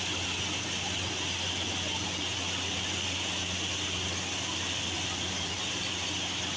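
Steady hiss with a low hum beneath it.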